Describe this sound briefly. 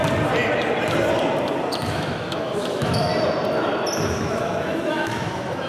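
Basketball being dribbled on a hardwood gym floor during a game, with players' voices calling out indistinctly, all echoing in a large gymnasium.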